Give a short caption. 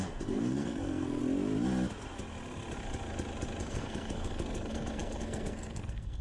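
Dirt bike engine revving up and down as the bike climbs a rocky slope, with repeated knocks and rattles over the rocks.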